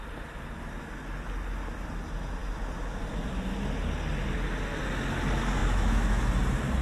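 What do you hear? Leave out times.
Cars driving past on a street, engine and tyre noise swelling and fading.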